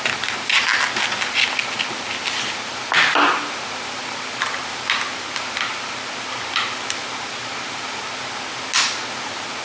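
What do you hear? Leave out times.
Small plastic handling clicks and crinkles from a makeup kit and a brush's plastic sleeve.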